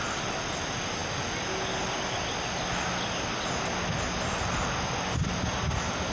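Steady chirring of insects, with a few low bumps near the end.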